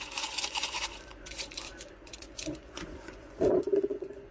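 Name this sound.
plastic wrapping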